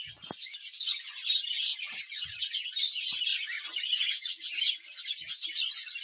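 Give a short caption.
A flock of small caged birds chirping and twittering continuously, many high-pitched calls overlapping into a dense chatter.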